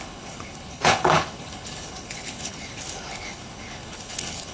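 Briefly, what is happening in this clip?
Slime with small foam beads being handled: a soft rustle.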